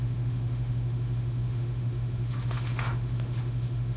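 Steady low hum that runs without change, with a brief soft rustle about two seconds in.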